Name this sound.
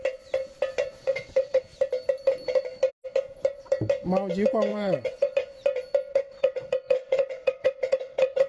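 bell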